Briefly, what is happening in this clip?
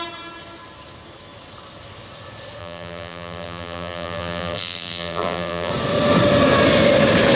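Freight train of covered cement hopper wagons passing close by, the wheels clattering over rail joints under a steady rush of noise.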